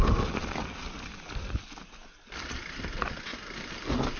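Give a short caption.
Mountain bike riding fast down a rough forest trail: tyres crunching over dirt, leaves and loose stones, with a constant rattle of the bike over the bumps.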